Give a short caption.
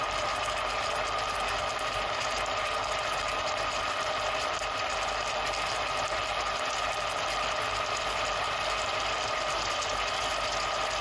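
Chopped onion, pumpkin and carrot sizzling and crackling as they cook in a stainless steel pot on the hob, slowly growing louder, over a steady whine from the hob.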